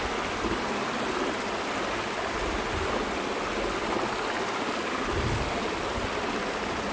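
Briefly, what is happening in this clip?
Creek water flowing steadily.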